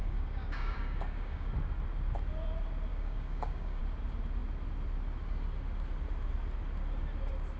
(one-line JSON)
{"title": "Brussels, Mont des Arts, the chimes / Le Carillon", "date": "2008-07-24 09:31:00", "description": "Brussels, Mont des Arts, the chimes.\nBruxlles, le carillon du Mont des Arts.", "latitude": "50.84", "longitude": "4.36", "altitude": "53", "timezone": "Europe/Brussels"}